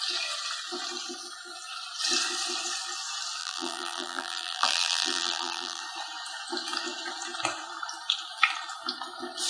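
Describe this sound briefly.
Marinated chicken kebab pieces deep-frying in hot oil: a steady sizzle that swells louder several times as more pieces are dropped into the oil.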